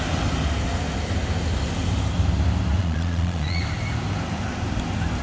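Diesel engine of a Mack McNeilus front-loader garbage truck running with a steady low rumble as the truck drives away.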